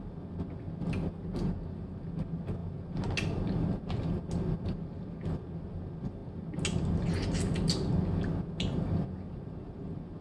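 Boiled colossal shrimp being peeled by hand: the shell crackling and clicking, in two longer bursts, one about a third of the way in and one past the middle.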